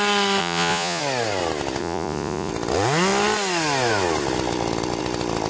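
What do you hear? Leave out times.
Solo 6651 two-stroke chainsaw revving up to full throttle and cutting firewood logs on a sawbuck.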